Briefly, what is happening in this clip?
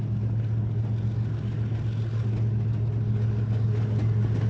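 GEU-class diesel-electric locomotive's engine running steadily under load as the train gets under way, a loud, even low drone heard from beside the cab.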